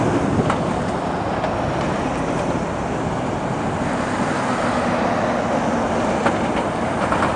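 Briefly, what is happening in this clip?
Heavy lorries running and driving past on the port roadway.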